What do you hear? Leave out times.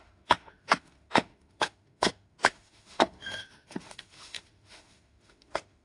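Hand axe chopping into a wooden board braced on a stump chopping block.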